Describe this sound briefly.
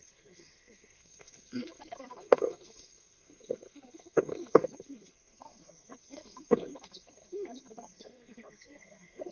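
Insects keep up a steady high-pitched drone.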